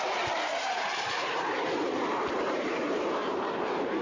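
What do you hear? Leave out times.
Jet aircraft flying past with a loud roar.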